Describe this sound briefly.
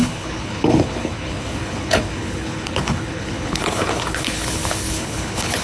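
Handling sounds of cardboard coffee-capsule sleeves and aluminium Nespresso capsules being set and dropped into clear plastic organizer drawers and bins: many light clicks, taps and small clatters at an irregular pace.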